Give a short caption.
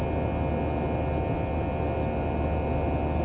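Airliner cabin noise during the climb after takeoff: the jet engines give a steady hum of several held tones over a deep rumble.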